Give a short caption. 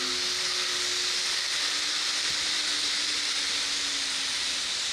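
N gauge model electric trains running on the layout's track.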